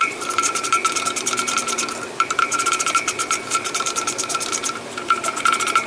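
Ratcheting hand driver clicking rapidly as it runs in the bolts of a brake rotor, in runs broken by short pauses about two and four and a half seconds in.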